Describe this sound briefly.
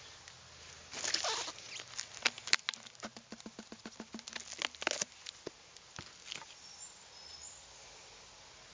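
Knocks, rustles and clicks of a gloved hand working at the mouth of a large glass jar.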